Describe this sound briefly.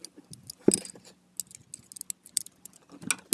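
Hand ratchet wrench clicking in irregular runs as it works a car seat's floor-rail bolt, with light metallic clinks of the tool.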